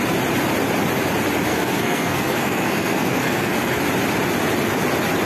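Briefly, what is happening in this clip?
Loud, steady rush of churning white water pouring past.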